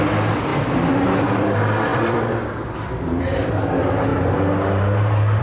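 Many people talking at once, a loud jumble of overlapping voices with no single speaker standing out, over a steady low hum.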